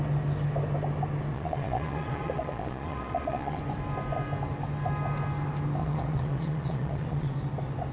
Hunting Island, SC, USA - Hunting Island State Park Pier
The area next to the bridge to Fripp Island, as heard from a fishing pier. The pier is part of hunting Island state park. The ambience is quiet, yet distinct. A series of bumps are heard to the right as cars and trucks pass over the bridge. Birds and other small wildlife can be heard. There were other visitors around, and some people pass very close to the recorder.
[Tascam Dr-100miii & Primo EM-272 omni mics]